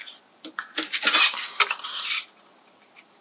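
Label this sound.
bone folder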